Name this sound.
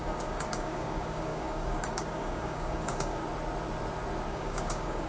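control knob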